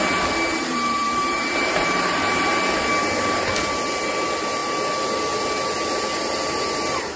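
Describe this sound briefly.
Hoover ONEPWR Evolve Pet Elite cordless upright vacuum cleaner running with a steady whine as it is pushed over a rug and a wooden floor.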